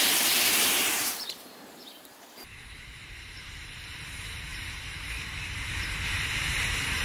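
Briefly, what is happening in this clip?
Hundreds of packed match heads catching in a chain and flaring together: a loud, continuous fizzing hiss.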